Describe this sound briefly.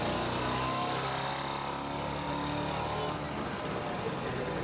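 Small engine of a three-wheeled utility truck running steadily.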